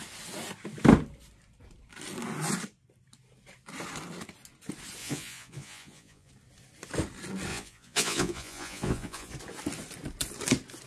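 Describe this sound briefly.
Cardboard boxes being handled and opened: flaps and sides rubbing, scraping and tearing, with irregular knocks.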